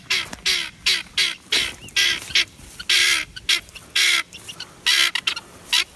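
Guinea fowl calling: a rapid, irregular string of short, harsh calls, about three a second, with a few longer calls in the middle.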